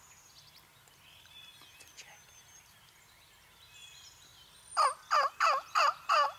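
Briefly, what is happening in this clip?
Wild turkey calling.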